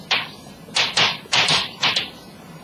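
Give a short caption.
Chalk tapping and scraping on a blackboard as words are written by hand.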